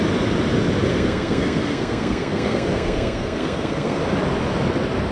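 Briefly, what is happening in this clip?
Sea surf washing steadily against the shore, mixed with wind on the microphone.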